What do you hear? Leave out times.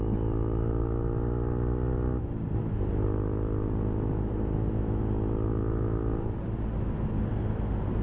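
Yamaha Sniper 150's single-cylinder four-stroke engine running through an aftermarket MVR1 power pipe exhaust while riding.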